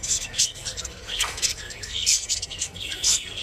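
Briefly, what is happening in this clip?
Budgerigars chirping and chattering without pause, a busy run of short high squawks and tweets.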